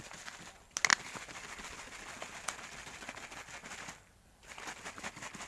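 Plastic bottle of milky liquid being shaken hard, the liquid sloshing in a dense rattling hiss with a few sharp knocks of the bottle near the start. The shaking pauses briefly past the middle, then resumes more unevenly.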